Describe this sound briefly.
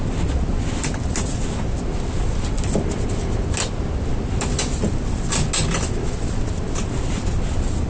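Irregular light clicks and ticks of 1/8-inch steel wire cable strands being handled and tucked by hand while weaving a splice.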